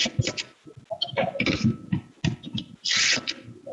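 Trading cards being handled: a string of faint clicks and light rustles, with one short scratchy rustle a little after three seconds in.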